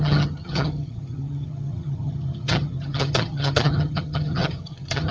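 Lada Zhiguli's starter cranking the engine in slow, uneven pulses, with a steadier hum through the middle, the engine not catching: the battery is too weak to turn it over fast enough.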